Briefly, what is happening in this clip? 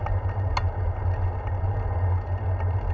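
Riding noise of a bicycle picked up by a handlebar-mounted GoPro: a steady low wind-and-road rumble with tyre hiss on pavement and scattered small clicks and rattles from the bike and mount.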